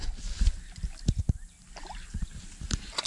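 Irregular knocks, bumps and rubbing on a body-worn camera's microphone as the camera is jostled and swung around.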